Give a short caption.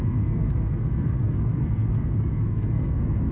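Steady cabin noise of a Boeing 737-800 on final approach: the deep, even rumble of its CFM56 engines and rushing air, with a faint steady whine above it.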